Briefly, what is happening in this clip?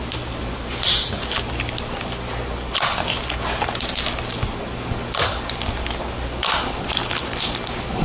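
Crunchy slime being handled.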